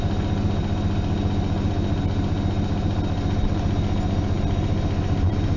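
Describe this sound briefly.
Privileg Dynamic 6610 CN front-loading washing machine turning its drum with wet laundry.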